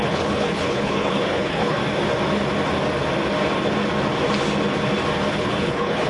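Steady hum and rush of bakery machinery running, a continuous machine drone with a low, even tone and no change in pace.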